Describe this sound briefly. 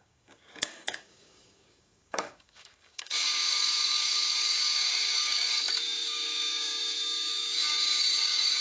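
Drill press running and drilling through an aluminium flat bar: a steady whine with a high squeal.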